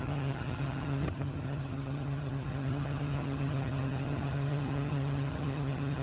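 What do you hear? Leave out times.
Otis hydraulic elevator's pump motor humming steadily as the car rises.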